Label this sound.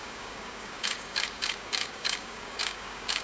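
clicks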